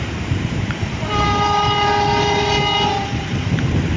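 Diesel locomotive horn giving one steady blast of about two seconds, several notes sounding together, starting about a second in. It is semboyan 35, the horn signal that the train is about to depart.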